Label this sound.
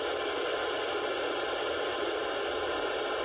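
CB radio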